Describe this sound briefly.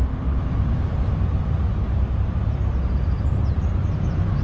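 Street traffic: a steady rumble of passing vehicles.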